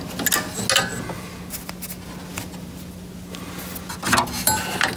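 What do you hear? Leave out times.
Small clicks and scrapes of a CR2032 coin-cell battery being handled and fitted into a motherboard's battery holder.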